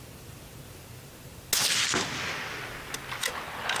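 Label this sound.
rifle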